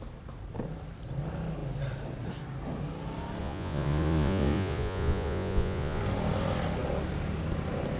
Soundscapes > Urban
20251114 PlacaCarmel Cars Bus Motorbike Machinery Humans Complex
Urban Ambience Recording in collab with Coves del Cimany High School, Barcelona, November 2026. Using a Zoom H-1 Recorder.